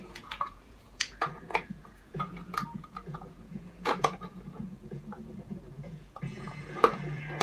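Irregular sharp clicks and taps of a hard plastic pencil sharpener and giant chalk pencil being fiddled with by hand, over a faint low hum.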